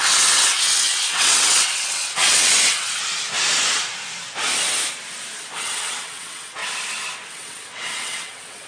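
BR Standard Class 4 2-6-0 steam locomotive No. 76084 giving off rhythmic bursts of steam hiss, about one or two a second, loud at first and growing fainter through the rest.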